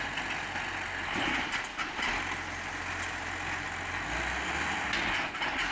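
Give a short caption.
New Holland T8040 tractor's diesel engine running steadily as it slowly pulls a raised tipping trailer forward while the grain load slides out. Several sharp knocks and clanks sound over the engine.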